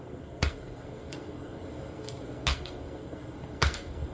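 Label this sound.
hand tool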